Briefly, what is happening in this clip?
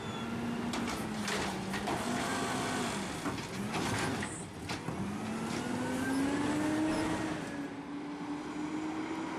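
Natural-gas automated side-loader garbage truck at work: the engine speeds up and drops back again and again as the hydraulic arm lifts and dumps carts. Bangs of carts and hisses of air brakes come in between.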